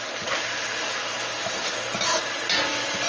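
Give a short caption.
Curry paste of ground spices and garlic sizzling steadily in hot oil in a metal pot, frying to release the spices' aromas. A slotted metal spoon stirs it, scraping and clinking against the pot at irregular intervals.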